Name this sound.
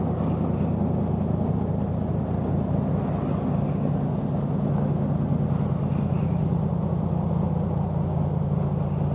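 engine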